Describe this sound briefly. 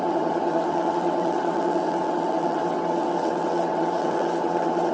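Shoe repair finishing machine running steadily, its motor and spinning sanding drums and brush wheels giving an even hum.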